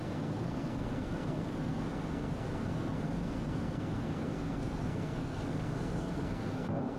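Steady hum and hiss of room ventilation or equipment fans. A faint click comes just after the start and a single loud thump about six and a half seconds in.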